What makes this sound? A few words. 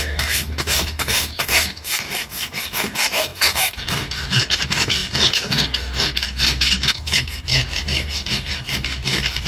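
hoof rasp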